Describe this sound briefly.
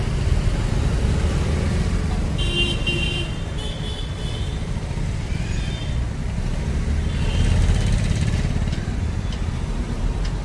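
Busy Indian city road traffic: a steady rumble of passing cars and motorcycles, with vehicle horns honking several times.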